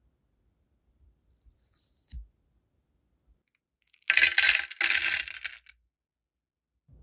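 Small flower-shaped sealing wax beads poured from a bowl into a clear plastic box, a dense clatter in two quick pours lasting about a second and a half. A soft knock comes a couple of seconds before it.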